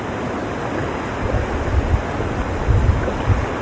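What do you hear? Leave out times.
Wind blowing across open lake water, buffeting the microphone in gusts of low rumble, over a steady rush of small waves.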